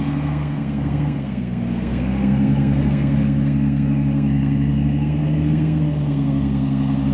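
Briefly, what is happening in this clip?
Dump truck diesel engine running steadily.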